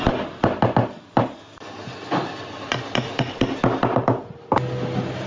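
A quick run of sharp knocks and taps of wood on wood as glued pine frame pieces are fitted together, in two irregular bursts of about a dozen strokes.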